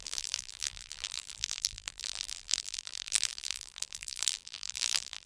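Continuous, irregular crinkling and rustling crackle, like something crumpled or handled close to the microphone.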